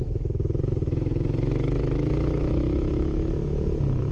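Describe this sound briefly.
Motorcycle engine running while riding, heard from a helmet-mounted camera, its note falling and rising again several times as the speed changes.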